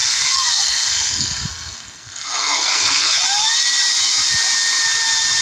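Ryobi 40-volt cordless (battery electric) chainsaw cutting through a log: a steady high-pitched electric motor whine with the chain rasping through wood. About two seconds in it briefly cuts out, then spins back up, its pitch rising, and runs on.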